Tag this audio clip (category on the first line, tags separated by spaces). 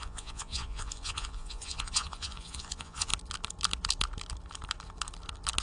Sound effects > Objects / House appliances
nintendo-ds console play fidget Blue-Snowball Blue-brand foley